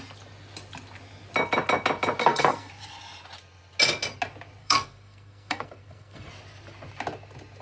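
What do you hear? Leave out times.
Metal utensils clinking and scraping against a cooking pan as food is dished up.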